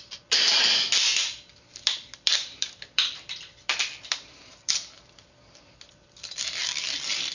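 Window screen mesh being pried and pulled out of its frame: short scrapes and clicks, with a longer rasping scrape about a second in and another near the end.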